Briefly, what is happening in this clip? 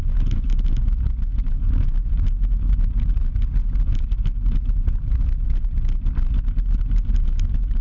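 Steady rumble and wind buffeting on a vehicle-mounted camera travelling fast down a gravel dirt road, with a scattered crackle of gravel and bumps throughout.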